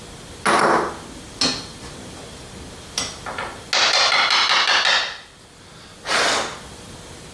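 Small metal hand tools knocking and clinking on a wooden workbench: two sharp knocks, then a quick rattling run of about eight clicks a second as a T-handle tap wrench is set down, and a short hiss near the end.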